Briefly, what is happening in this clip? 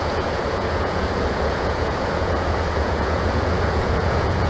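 Shallow creek water rushing and splashing over rocky riffles, a steady hiss of running water.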